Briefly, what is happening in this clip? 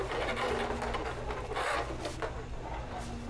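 Rigid 3D-printed plastic armor pieces knocking and rubbing against each other as the wearer moves, with several sharp clacks.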